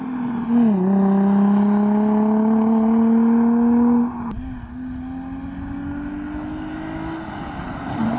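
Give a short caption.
Nissan 350Z's VQ35DE V6 through an ISR single-exit exhaust, accelerating hard.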